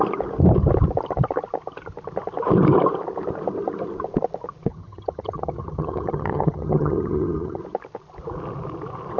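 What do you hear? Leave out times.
Underwater water noise around a swimming snorkeler.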